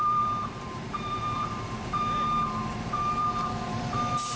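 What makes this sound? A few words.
backup alarm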